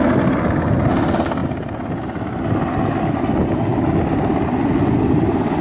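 A helicopter flying low overhead, its rotor beating loudly and steadily with a fast, even blade chop.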